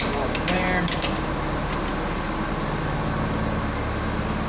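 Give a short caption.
A hammer tapping the hydraulic swivel housing to seat it against the lathe chuck: a few scattered metallic taps.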